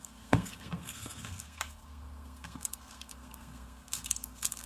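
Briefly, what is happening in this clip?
Scattered sharp clicks and light taps of a smartphone's detached glass back cover and small metal tools being handled on a work mat.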